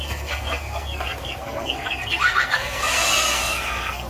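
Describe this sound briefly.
A flock of two-month-old silkie chicks peeping and chirping continuously.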